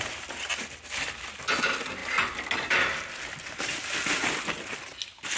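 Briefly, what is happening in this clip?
Bubble wrap and plastic packaging crinkling and rustling as it is handled and pulled open, with light clinks of metal hardware in the bags.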